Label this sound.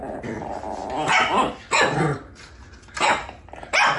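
dog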